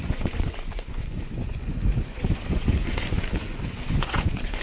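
Wind buffeting the action camera's microphone over the rumble of a Canyon Spectral full-suspension mountain bike's tyres on a dirt trail at speed, with irregular knocks and rattles as the bike goes over bumps.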